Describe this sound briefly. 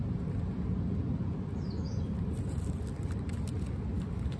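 Dry, papery garlic skins rustling and crackling in scattered bursts as fingers peel the soil-caked outer layers off a freshly dug garlic bulb. Under it runs a steady low rumble, and a few short, faint bird chirps come through.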